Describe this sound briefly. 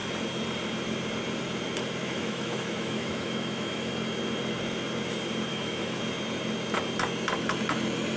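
Kenwood Cooking Chef stand mixer running steadily, its whisk beating the hot choux paste to cool it, a continuous motor hum.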